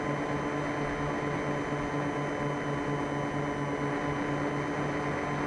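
Electric RC plane's motor and propeller running at a steady throttle, a steady whine with a regular low throb under a hiss of rushing air.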